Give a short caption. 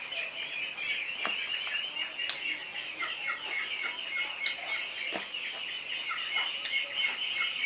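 A flock of ducks quacking in the background, a continuous chatter of rapid, overlapping calls, with a few small clicks.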